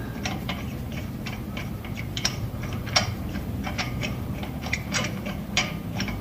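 Lug nuts being spun onto the wheel studs by hand: faint, irregular metallic ticking as the threads turn, with a few sharper clicks in the second half.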